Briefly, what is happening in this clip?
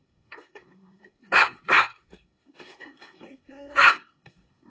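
A small chihuahua barking.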